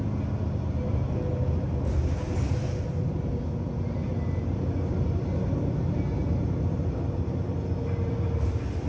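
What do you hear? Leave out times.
Cabin noise inside an Otokar Kent C-12 diesel city bus on the move: a steady low engine rumble.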